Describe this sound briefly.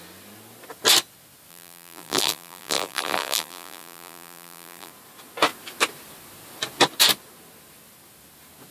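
Centre punch marking hole centres in a sheet-metal panel.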